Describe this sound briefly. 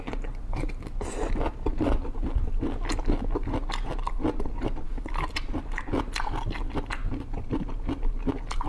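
Close-miked eating.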